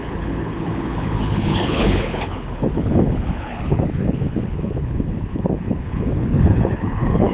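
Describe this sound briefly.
Wind rumbling on a handheld phone's microphone outdoors, with a steady low rumble, short low knocks and three louder hissing swells.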